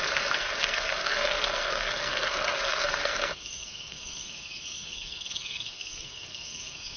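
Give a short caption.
Steady hiss of heavy rain during a thunderstorm, even and unbroken.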